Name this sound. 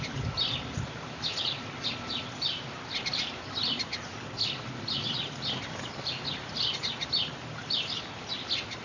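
bird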